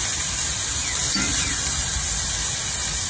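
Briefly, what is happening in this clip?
Chicken sizzling on the hot grill grate of a Big Green Egg kamado, with a few sharp clicks of metal tongs.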